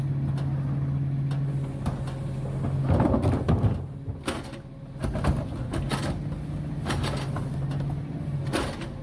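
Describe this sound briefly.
Rear-loading garbage truck's diesel engine idling steadily, with repeated clanks, bangs and clatter as trash carts are tipped into the hopper by hand and by the truck's hydraulic cart tipper.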